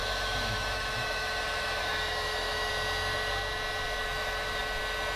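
Electric heat gun running steadily: a fan rush with a steady motor whine, heating a crimped bullet connector on a wire to shrink its sleeve.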